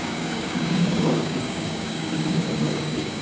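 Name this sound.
train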